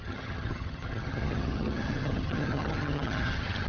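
Mountain bike rolling down a dirt singletrack: wind rumbling on the microphone over tyre noise, with a few sharp clicks and rattles from the bike over rough, rocky ground in the second half.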